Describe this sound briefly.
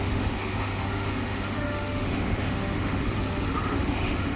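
Diesel engine of heavy earthmoving equipment working under load, its revs rising and dropping back several times.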